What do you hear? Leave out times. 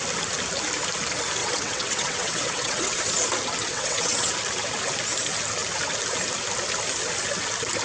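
Shallow creek water trickling and flowing steadily over stones.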